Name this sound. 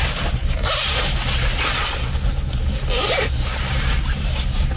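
zipper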